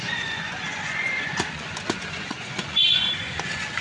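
Woven plastic sacking crinkling and rustling as it is folded by hand into a bundle, with a few sharp crackles between about one and a half and two and a half seconds in and a short high squeak about three seconds in.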